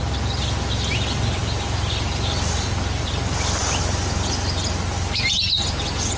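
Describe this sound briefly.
Palila (Hawaiian honeycreepers) calling: many short, high chirps throughout.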